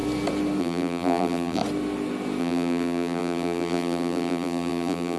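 Embroidery sewing machine's electric motor humming steadily, with no rhythm of stitching, and two light clicks about a half and one and a half seconds in.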